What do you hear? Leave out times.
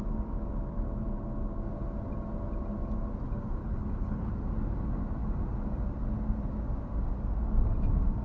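Steady low road and engine rumble of a car driving, heard from inside the cabin.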